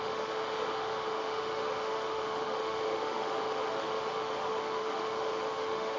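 A loud, steady machine-like hum: even noise with one constant mid-pitched tone, cutting off suddenly near the end.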